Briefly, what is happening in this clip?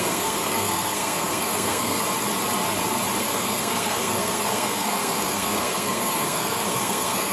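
Late-1970s Maytag A806 top-load washing machine running with a steady, even noise and a low hum underneath, with no break or change.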